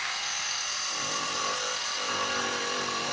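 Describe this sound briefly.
Cordless jigsaw fitted with a Collins Coping Foot running at speed.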